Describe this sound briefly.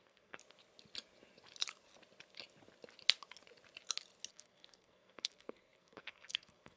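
Close-miked chewing of a soft white-iced donut with sprinkles: many short, sharp mouth clicks.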